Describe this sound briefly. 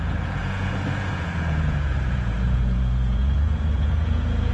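Heavy diesel truck engines labouring on a steep climb.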